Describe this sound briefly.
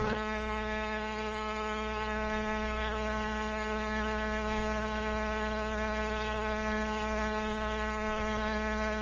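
Steady low electrical mains hum with a buzzy stack of overtones in the audio feed.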